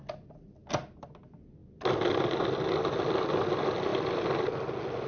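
A click about a second in, then a food processor's motor starts suddenly about two seconds in and runs steadily, blending avocado flesh and lime juice to a purée.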